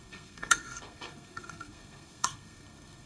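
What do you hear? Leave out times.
A knife and serving utensil clicking and tapping against a glass baking dish as a cake is cut and served: about five scattered sharp taps.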